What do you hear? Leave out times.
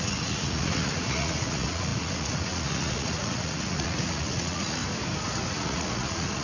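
Steady low background rumble with no clear single source, and faint short high-pitched sounds now and then.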